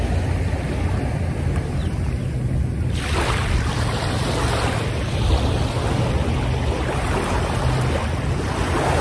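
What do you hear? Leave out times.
Wind buffeting the microphone over the wash of waves.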